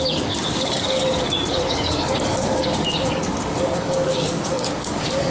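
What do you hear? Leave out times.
Birds singing outdoors.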